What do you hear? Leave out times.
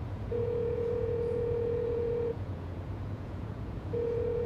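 Telephone ringback tone on an outgoing call.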